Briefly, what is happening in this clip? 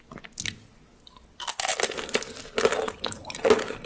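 Close-miked biting and chewing of apricot tanghulu: the hard sugar-candy shell cracking and crunching between the teeth. The crunching comes in several heavy bouts, with sparser crackles between them.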